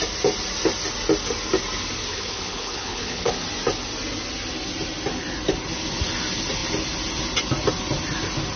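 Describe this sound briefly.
Chicken frying in a pan with a steady sizzle, stirred with a utensil that clinks and knocks sharply and irregularly against the pan.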